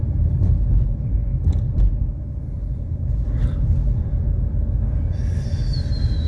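Steady low rumble of a car driving, heard from inside the cabin, with a few faint clicks. A brief high, wavering whistle-like tone sounds near the end.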